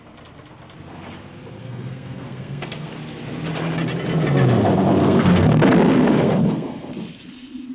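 Test car's engine accelerating as it approaches, growing steadily louder and rising in pitch, then cutting off suddenly near the end.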